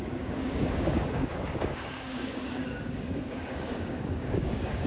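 Loud, steady rumble of a passing double-stack intermodal freight train's well cars, steel wheels on the rails with a run of knocks and clatter.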